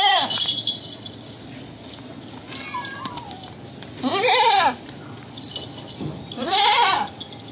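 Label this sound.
goat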